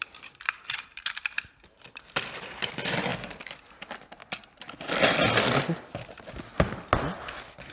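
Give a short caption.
Utility knife cutting the packing tape on a cardboard shipping box, with sharp clicks and several longer rasps of tape ripping and cardboard scraping.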